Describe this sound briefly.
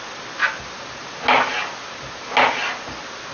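Kitchen knife slicing a salted cucumber on a wooden cutting board.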